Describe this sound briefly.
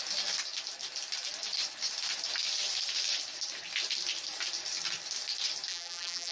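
A steady stream of water from a garden hose spattering onto concrete.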